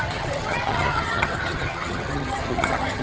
The crowd, Children's sports competitions, Sony PCM D50, Binaural recordings